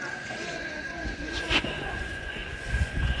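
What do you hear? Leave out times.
Outdoor street ambience with faint, indistinct voices and a steady high-pitched whine throughout.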